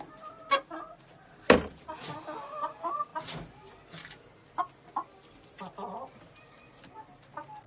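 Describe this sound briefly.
Giriraja hens clucking in short bursts, with clicks and rustles of eggs and a container being handled.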